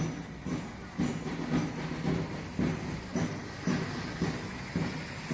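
Drums keeping marching time for a procession on foot, a steady beat about twice a second.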